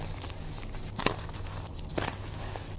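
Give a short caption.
Soft reformed gym chalk crushed and crumbled between the fingers into loose chalk powder.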